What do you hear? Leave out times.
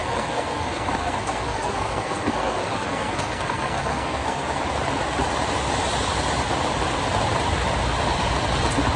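Steady road and tyre noise of a car driving on a wet road, heard from inside the cabin, with a few faint ticks of raindrops striking the windshield.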